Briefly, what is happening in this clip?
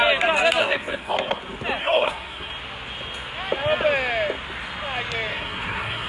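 Men's voices shouting and calling across a floodlit football pitch.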